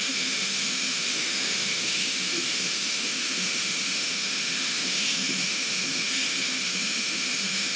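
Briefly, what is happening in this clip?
Kitchen tap running steadily, its stream of cold water splashing onto cooked nopales cactus pieces in a plastic colander in a stainless steel sink.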